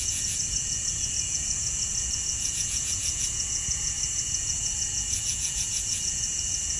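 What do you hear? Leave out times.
Night chorus of crickets: a steady high trill.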